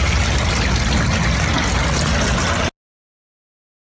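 Pond water trickling and lapping around a hand held at the surface, over a low rumble; the sound cuts off suddenly nearly three seconds in.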